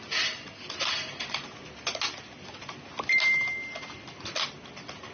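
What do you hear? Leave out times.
Irregular light taps and clicks on a hard floor as a tabby cat bats and claws at a toy knife waved at it, with a brief high squeak late on.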